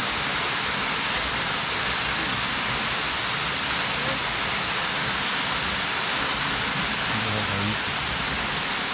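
Waterfall's steady rush of falling water.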